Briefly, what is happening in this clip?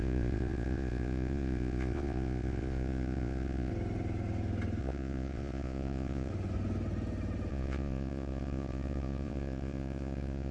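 Small single-cylinder air-cooled gasoline engine of a long-tail boat motor running steadily while the boat is under way.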